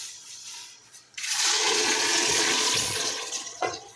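Water poured from an aluminium kettle into a pot of simmering bean stew: a steady pour of about two seconds that starts a little over a second in, with a light knock near the end.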